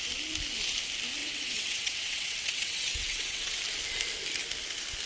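Meat sizzling on a barbecue grill over hot coals: a steady hiss with scattered small crackles.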